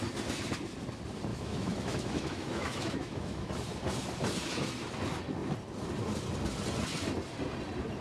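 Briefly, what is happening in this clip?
Freight cars of a manifest train rolling directly overhead on steel rails: a loud, steady rumble of wheels on rail, with repeated clicks and knocks as the wheel sets pass.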